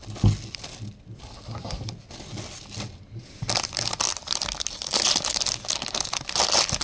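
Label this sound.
foil wrapper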